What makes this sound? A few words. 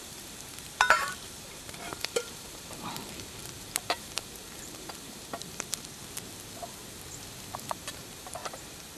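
spoons and bowls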